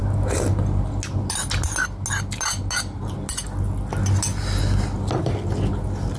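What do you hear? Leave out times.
Close-up eating sounds: chewing and mouth smacks on rice and pork hock, with scattered clicks of a metal spoon against a ceramic bowl and plate. A steady low hum runs underneath.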